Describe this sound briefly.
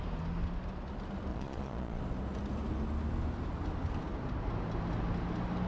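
Street traffic heard from a moving bicycle: a car pulls away through the junction.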